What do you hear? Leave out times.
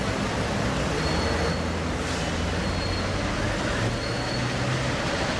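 Street traffic: vehicle engines running as cars and a goods lorry drive past.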